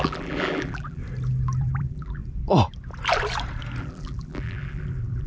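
Hands sloshing and splashing in a shallow muddy pool while feeling for a fish, in two spells. About halfway through, a brief, loud sharp sound drops steeply in pitch.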